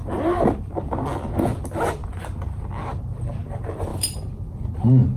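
Zipper of a black padded carrying case being pulled open in a series of short rasping pulls, followed by a sharp click about four seconds in. A brief murmur from a man's voice comes near the end.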